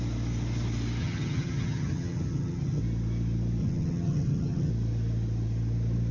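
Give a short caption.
Gemballa-tuned McLaren 12C Spider's twin-turbo V8 idling, a loud, steady low engine note with no revs.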